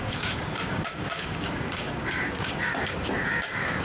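Roadside street ambience: a steady low background with a run of sharp clicks and clinks, and several short harsh cries in the second half.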